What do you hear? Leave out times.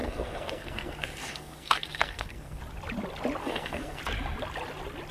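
Canoe paddle strokes.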